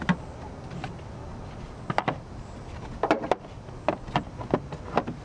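A run of short sharp clicks and knocks, a dozen or so over the last few seconds, as a replacement 15 amp fuse is pressed into the truck's under-hood fuse box and the box is handled, over a low steady outdoor background hum.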